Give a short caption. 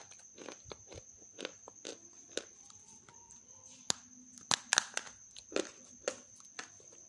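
Half-roasted grey clay crunching as it is bitten and chewed: irregular crisp crunches, a handful of them sharply louder than the rest. A faint steady high-pitched whine runs underneath.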